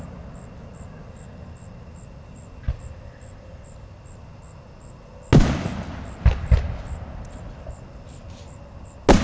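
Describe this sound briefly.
Aerial fireworks going off: sharp, loud booms, each trailing off in an echo.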